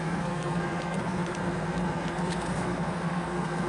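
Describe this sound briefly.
Crunching of candy-coated popcorn being chewed close to the microphone: scattered crisp crackles at uneven intervals, over a steady low hum.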